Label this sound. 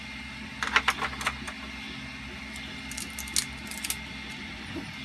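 plastic parts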